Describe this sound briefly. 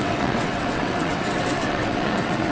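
Multi-spindle power nut runner working on a tractor wheel hub amid loud assembly-plant noise. Stretches of hissing come and go, with short whines that fall in pitch as it runs.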